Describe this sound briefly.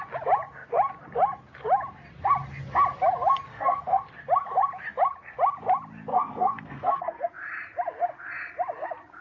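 Zebra calling.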